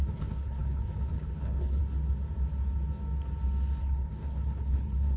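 Ferry's engines running underway, a loud steady low rumble heard inside the passenger cabin, with a faint steady high whine over it.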